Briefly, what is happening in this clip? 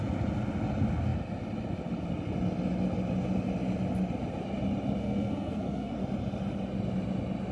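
Farm tractor engine running steadily under load as the tractor drags a tilling implement through a flooded, muddy paddy.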